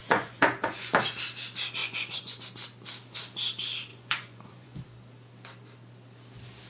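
Hands handling board-game pieces and cardboard on a cloth playmat: a few sharp taps, then a quick run of rubbing and clicking for a couple of seconds and one last tap a little after the middle. A faint steady electrical hum sits underneath.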